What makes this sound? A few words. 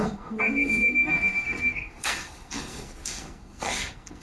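metal detector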